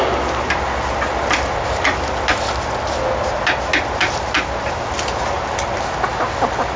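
Buff Orpington hens clucking softly, with a scatter of sharp clicks and taps that bunch together around the middle.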